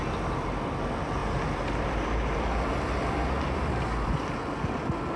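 Steady outdoor harbour ambience: a low rumble and hiss that grows stronger through the middle, with a couple of light knocks near the end.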